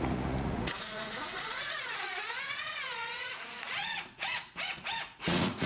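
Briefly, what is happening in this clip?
Cordless drill driving screws through a half-inch MDF board into the wall. Its motor runs under load.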